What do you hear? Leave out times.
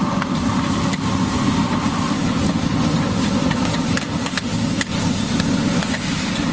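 Gas wok burner running with a steady low rumble, with many short sharp clicks over it.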